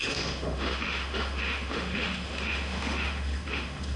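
Someone biting into and chewing crunchy wavy potato chips: one sharper crunch at the start, then a run of small crisp crunches about three times a second.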